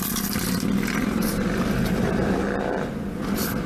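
Crunching bite and chewing of extra-crispy fried chicken close to the microphone, louder for about the first three seconds, over the steady low hum of an idling car.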